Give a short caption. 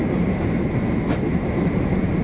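Steady cabin noise of an Airbus A350-900 airliner in descent: an even low rumble of airflow and the Rolls-Royce Trent XWB engines, with a faint high whine throughout.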